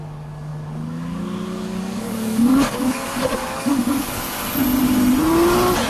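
Toyota JZX100 Tourer V's 1JZ-GTE turbocharged straight-six heard from inside the cabin: running steadily at part throttle, then from about two and a half seconds in revving hard with the pitch jumping up and down as the car is driven through a drift. It eases off briefly near the end for a gear change.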